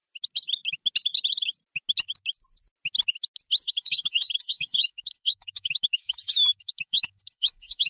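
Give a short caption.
European goldfinch singing: fast, tinkling twittering phrases, one after another with short pauses between them.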